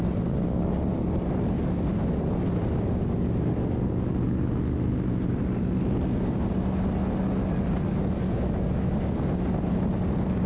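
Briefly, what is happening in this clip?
Cruiser motorcycle engine running steadily at highway cruising speed, a constant low drone with wind rushing over the microphone.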